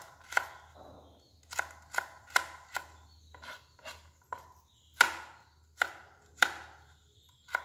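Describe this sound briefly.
Kitchen knife dicing a carrot on a plastic cutting board.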